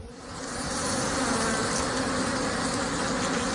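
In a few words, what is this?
bees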